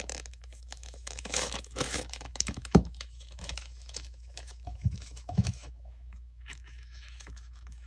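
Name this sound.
plastic packaging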